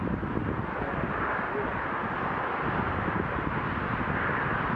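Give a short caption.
Steady hum of motorway traffic crossing a viaduct.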